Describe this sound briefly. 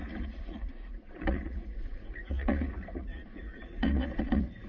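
Wind buffeting the microphone over choppy water slapping and splashing against a boat's hull.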